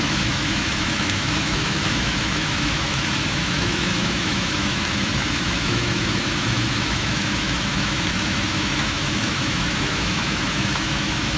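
Vegetables and pork frying in a pan on a gas stove: a steady sizzling hiss, with a few faint ticks.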